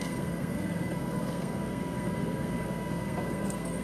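Steady hum of engine-driven machinery with a constant high-pitched whine over it, running unchanged.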